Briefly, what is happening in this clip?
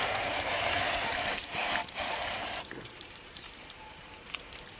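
Tropical jungle insects droning, a steady high-pitched chorus.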